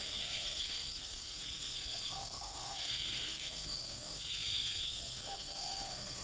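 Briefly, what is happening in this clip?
Spotted doves cooing softly, several short groups of low, arching coos, over a steady high-pitched whine.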